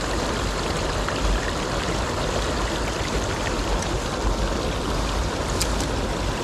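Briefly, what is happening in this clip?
Small stream flowing steadily, with water spilling over a low concrete weir into the pool.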